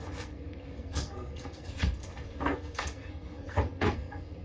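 Kitchen knife cutting raw potatoes into wedges, the blade knocking on a wooden cutting board at irregular intervals, about seven knocks.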